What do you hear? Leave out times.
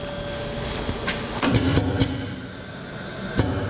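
Air-driven hydraulic power pack of a pneumatic drum tipper running with a rapid, steady pulsing.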